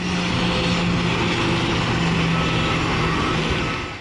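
Jet engines of a taxiing Ryanair Boeing 737 running steadily: a broad hiss with a low steady hum underneath.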